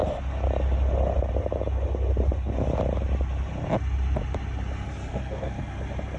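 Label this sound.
vehicle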